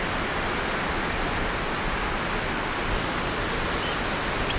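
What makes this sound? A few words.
bird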